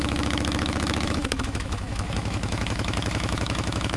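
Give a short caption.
Harley-Davidson V-twin engine and exhaust running under way, heard from the rider's seat.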